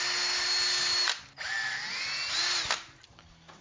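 Cordless drill running in two bursts of about a second and a half each as it bores a hole through a plastic antenna mounting plate. The motor whines steadily in the first burst. In the second it dips in pitch briefly under load, then winds down.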